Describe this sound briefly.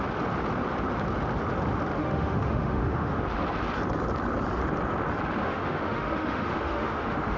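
DN ice boat under way at speed: a loud, steady rush of its steel runners on the ice mixed with wind noise, with a constant hum running through it.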